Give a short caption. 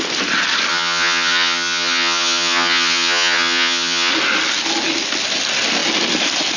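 Steady spray of water from a hand-held hose pouring onto live crawfish in plastic buckets, splashing over the shells as they are rinsed.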